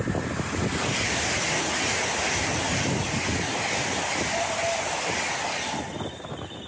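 A train passing through the station at speed: a loud rush of wheel and air noise with wind buffeting the microphone. It starts suddenly, and the high hiss dies away near the end.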